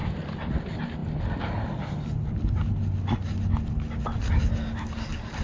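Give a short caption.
Panting breaths close to the microphone, with a steady patter of footsteps and clothing rustle from walking.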